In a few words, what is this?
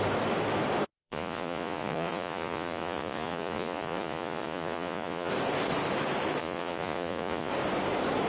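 background noise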